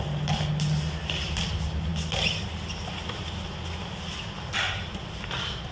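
A basketball dribbled on a concrete court, with scattered bounces and players' footsteps over a steady low rumble.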